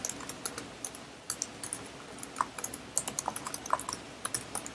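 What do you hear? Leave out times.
Quick, irregular keystrokes on a computer keyboard as a line of code is typed. The clicks are faint.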